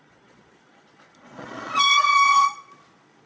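A single loud, high-pitched whistle blast lasting under a second, rising out of a short hiss about one and a half seconds in.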